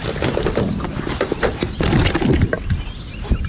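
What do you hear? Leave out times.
Water splashing and sloshing in irregular bursts, with short sharp knocks and splashes scattered through it.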